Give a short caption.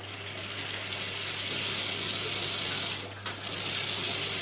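Reneka Viva S espresso machine.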